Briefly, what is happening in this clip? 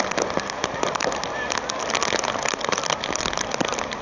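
Dense, irregular crackling clicks over the open-air hush of a playing field, with faint distant voices.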